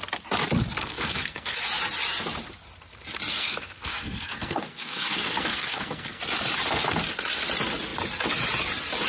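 German shepherd digging with its front paws in a plastic kiddie pool full of styrofoam scraps: claws scraping the plastic floor while the foam pieces crunch, squeak and knock together in a steady, irregular run of crackles.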